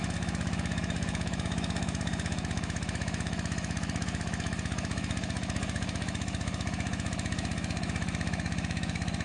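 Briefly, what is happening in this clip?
Hand tractor (motor plough) engine running steadily under load as it works through a muddy paddy field.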